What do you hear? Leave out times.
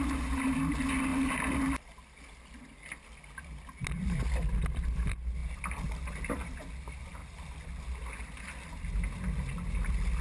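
Wind buffeting the microphone and water rushing and spraying off a Weta trimaran's hulls as it sails at speed, with a steady low hum underneath.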